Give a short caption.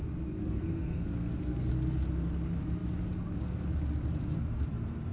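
Mitsubishi Fuso PA-MK27FH (Aero Midi) diesel bus engine heard from inside the bus. It runs steadily at low revs.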